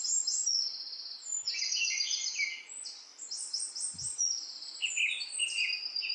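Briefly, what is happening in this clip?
Small songbirds singing: high-pitched chirps and rapid trills in repeated bouts, with short pauses between them.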